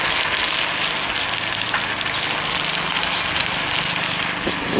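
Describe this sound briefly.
Steady wind and rolling road noise on the camera of a moving bicycle.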